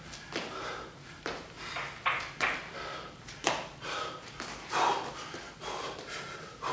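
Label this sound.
breathing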